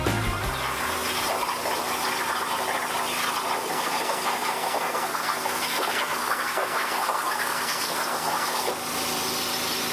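Unimig Razor Cut 45 plasma cutter's torch cutting 3 mm mild steel plate on a CNC table: a steady hiss with a faint low hum under it.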